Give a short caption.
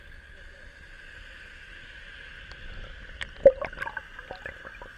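Muffled underwater sound picked up through an action camera's waterproof housing in shallow sea water: a steady murmur of moving water. A few sharp knocks break through.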